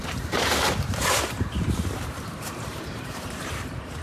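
Movement noise from a person shifting position: a few short scuffing or rustling sounds in the first second and a half, over a low wind rumble on the microphone.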